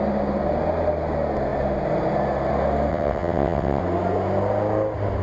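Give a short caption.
Off-road 4x4 engines revving hard under load through water and mud, the pitch rising and falling as the throttle is worked.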